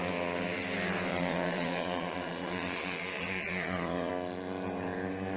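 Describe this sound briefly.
Several racing motorcycle engines running hard as a pack of bikes goes past on a dirt oval, the pitch climbing and falling as the riders accelerate and ease off.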